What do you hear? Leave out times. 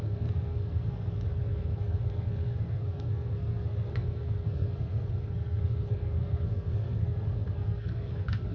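Steady low rumble with a constant hum from running kitchen machinery.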